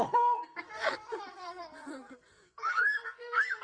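A man and a small girl laughing together. From about three seconds in, the girl's high-pitched laughter comes in short, rising and falling bursts.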